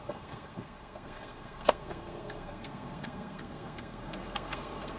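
A car's turn indicator ticking evenly, a few ticks a second, with one sharp louder click about one and a half seconds in, over the low hum of the engine and tyres at walking pace.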